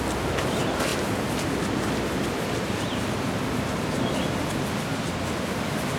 Walking around Nimrod Dam. I walk from the parking lot to the center of the dam and peer over the outflow side. Then I walk over to the inflow side of the dam and finally I walk off of the dam and sit on a bench on the outflow side of the dam. A C-130 makes a low pass early in the recording.